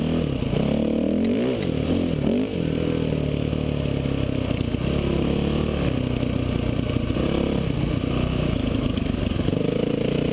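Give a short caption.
Off-road motorcycle engine running hard along a dirt trail.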